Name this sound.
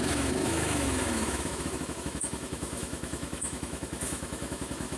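motorcycle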